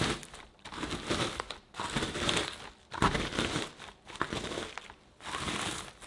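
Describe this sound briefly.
Plastic zip bag crinkling and crunching as digestive biscuits inside are crushed by hand. After a short pause, a wooden rolling pin rolls back and forth over the bag in quick repeated strokes, grinding the biscuits into crumbs.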